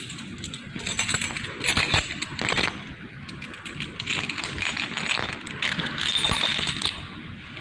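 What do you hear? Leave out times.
Keys jangling and clinking in the hand in short bursts of sharp metallic clicks.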